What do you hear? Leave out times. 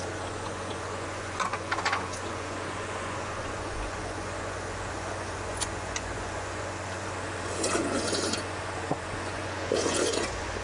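Spicy noodle-soup broth slurped in short, separate sips from the rim of a stainless steel pot, about half a dozen times, over a steady low hum.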